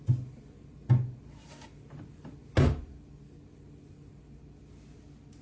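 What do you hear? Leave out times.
Several separate knocks and thumps from a storage ottoman and its lid being handled.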